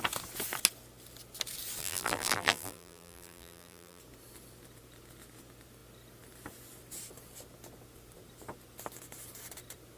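Paper rustling and crackling as the pages of a model kit's instruction manual are turned, in two bursts within the first three seconds, followed by a few faint taps. A steady low hum runs underneath.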